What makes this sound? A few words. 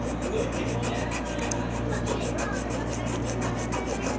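rubbing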